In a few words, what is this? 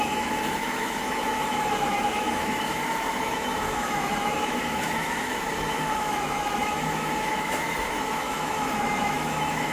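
carpet cleaning machine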